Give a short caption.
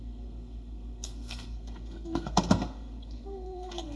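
Light clicks and taps from an eyeshadow palette and makeup brush, in two short clusters, with a faint wavering low tone between them over a steady low hum.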